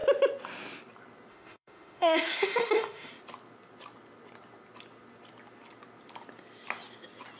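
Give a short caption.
A dog licking and smacking at peanut butter stuck in its mouth: many short wet clicks of tongue and jaws.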